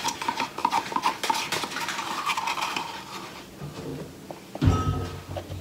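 Stir stick scraping and tapping against a plastic paint cup: rapid clicks for about three seconds that then die away, followed by a single thump about five seconds in.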